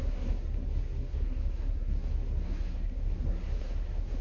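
Strong wind buffeting the microphone over a steady low rumble and a wash of water, as on the open deck of a moving harbour ferry, with a faint steady hum.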